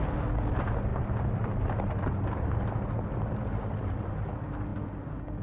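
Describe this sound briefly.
Deep-sea bottom trawl gear dragging across the seabed: a loud, continuous rumble with dense crackling and scraping.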